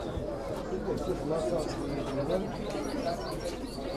Rahba Kedima, Marrakesh, Marokko - market walk
Marrakesh, Median, walk over market area at Rahba Kedima
(Sony D50, DPA4060)
Marrakesh, Morocco, 25 February 2014